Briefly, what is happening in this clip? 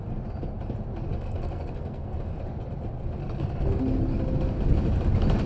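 Steady low engine and road rumble heard from inside a moving city bus.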